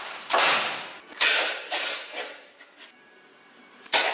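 A handful of sharp knocks or swishes, five in all, each dying away within about half a second, the loudest near the start and one more near the end.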